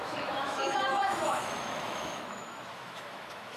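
Van Hool coach bus pulling up and stopping, with a loud burst of pneumatic air hiss about a second in, settling to a quieter idle.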